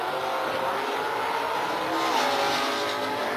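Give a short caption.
A first-generation Ford Mustang and a classic Ford pickup running at idle side by side on a drag strip's start line.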